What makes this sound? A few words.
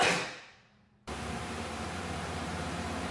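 sneeze, CNC mill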